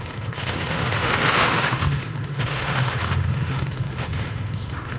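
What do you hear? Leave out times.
Clear plastic packaging bag crinkling and rustling in uneven swells as a toy tractor is pulled out of it.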